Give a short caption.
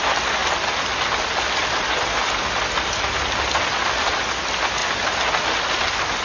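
Steady rain falling, an even, constant hiss of drops that neither builds nor eases.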